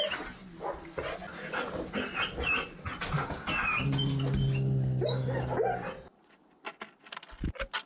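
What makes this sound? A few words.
dog, bird pecking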